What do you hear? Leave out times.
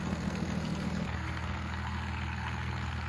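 Cummins inline-six turbodiesel idling steadily. The engine has a blown head gasket that is leaking oil and coolant.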